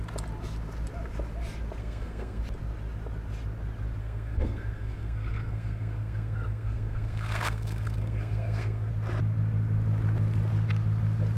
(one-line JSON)
{"title": "World Listening Day at Portland Castle, Dorset, UK - Portland Castle, World Listening Day", "date": "2012-07-18 10:00:00", "description": "Portland Castle on World Listening Day", "latitude": "50.57", "longitude": "-2.45", "altitude": "2", "timezone": "Europe/London"}